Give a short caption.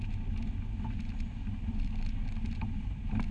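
Side-by-side UTV engine running steadily as the machine drives over a rough, muddy trail, with frequent knocks and rattles from the body and suspension over bumps.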